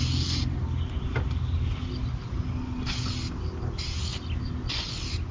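Aerosol spray paint can hissing in short bursts of about half a second each: one just after the start, then four about a second apart in the second half.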